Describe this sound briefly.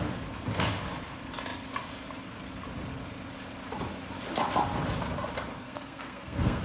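Garbage trucks emptying curbside carts, with engines running throughout.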